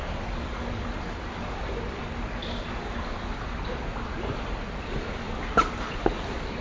Aarau, center, night, Schweiz - nacht3
One is looking for cigarettes, the walker comes home...